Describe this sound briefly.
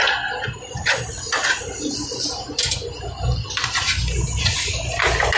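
Irregular light clicks and knocks from hands handling wiring, metal and plastic parts inside an opened floor-standing air-conditioner unit.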